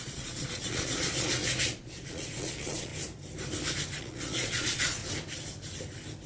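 Wet palms and fingers rubbing soapy shaving-soap bloom water into facial stubble as a pre-shave: a soft, quick, repeated rasping of hands over bristles.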